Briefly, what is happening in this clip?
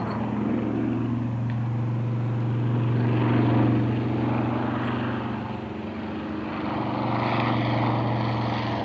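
A North American B-25 Mitchell's twin Wright R-2600 radial engines as the bomber flies low past.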